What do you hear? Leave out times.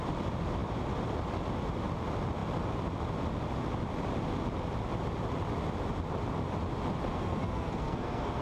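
Powered hang-glider trike in flight: its engine and propeller running at a steady drone, mixed with wind rushing over the microphone.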